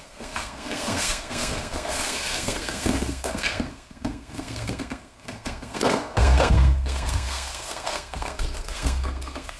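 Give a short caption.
Cardboard box and polystyrene foam packing being handled as a boxed stand mixer is tipped out: irregular rubbing and scraping.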